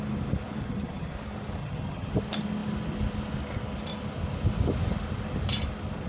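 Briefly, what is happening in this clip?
ALCO S1 diesel switcher locomotive idling with a steady hum.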